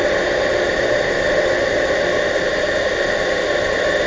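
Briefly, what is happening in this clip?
Steady hiss with a constant low hum, recorded underwater, with no change, rhythm or bubble bursts.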